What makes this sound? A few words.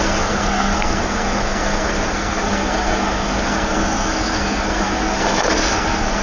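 fish splash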